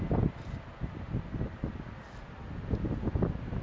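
Wind buffeting the microphone in uneven gusts, a low rumbling rush that comes and goes.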